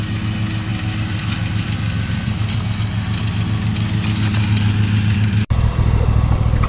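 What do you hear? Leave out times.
Zero-turn mower engine running at a steady speed.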